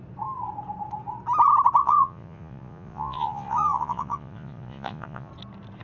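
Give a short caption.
Zebra dove (perkutut) cooing.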